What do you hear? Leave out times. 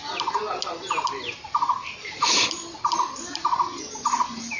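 Animal chirping.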